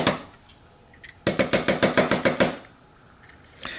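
Rapid metallic clicking and rattling from a lock body as its pins are dumped out. There is a short burst at the start, a longer run of clicks in the middle, and a few single clicks near the end.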